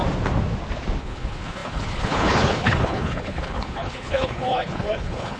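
Water rushing and splashing past the hull of a Fareast 28R keelboat sailing fast downwind under spinnaker, with heavy wind buffeting on the microphone. The rush swells about two seconds in.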